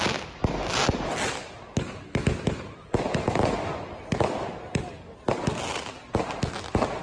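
Fireworks display: an irregular, rapid run of sharp bangs from bursting rockets and shells, about two or three a second, with a noisy hiss between the bangs.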